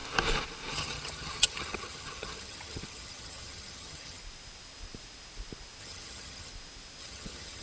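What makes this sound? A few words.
human voice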